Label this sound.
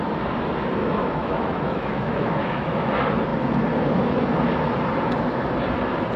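jet engine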